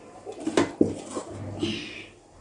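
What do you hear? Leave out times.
Kitchen clatter beside a gas stove: scattered knocks of utensils and containers being handled.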